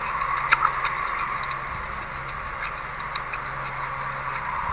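Mouth sounds of chewing dry white sesame seeds: small scattered crunches and clicks over a steady hiss and faint low hum, with one sharper click about a second in.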